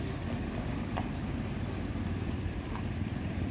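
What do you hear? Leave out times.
Street traffic running steadily, with vehicle horns honking: one short toot early.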